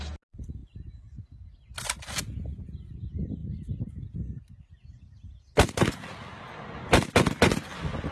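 Shotgun shots in quick groups: two cracks about two seconds in, three more near six seconds and another rapid run of three or four just after seven seconds, with an uneven low rumble between the shots.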